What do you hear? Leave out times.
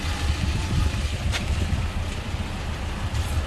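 Truck engine idling: a steady low rumble.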